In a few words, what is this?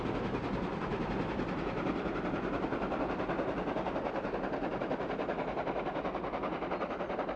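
steam train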